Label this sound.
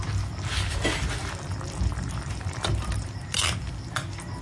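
ladle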